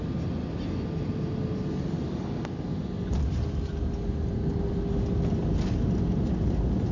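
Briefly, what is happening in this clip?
Cabin noise of an Airbus A319 landing: engine and airflow noise with a few faint engine tones slowly falling in pitch.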